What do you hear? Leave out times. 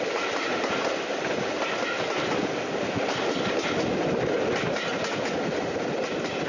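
Diesel-hauled train running at a steady pace, its wheels clicking over the rail joints above a continuous rumble of running gear.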